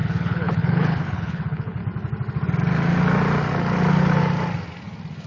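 Small motorcycle engine running and pulling away, the throttle opened twice. The engine sound drops away about four and a half seconds in.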